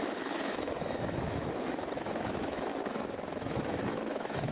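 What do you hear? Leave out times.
Light helicopter, a Eurocopter EC120 Colibri, hovering and setting down on a helipad with its rotor running steadily.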